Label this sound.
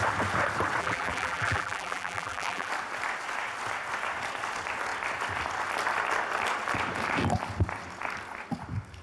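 crowd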